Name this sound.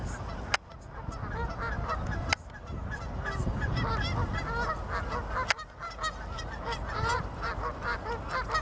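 gull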